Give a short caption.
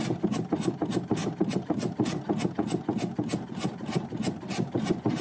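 Old Deutz horizontal stationary engine turned over by hand with a few scattered clicks and knocks.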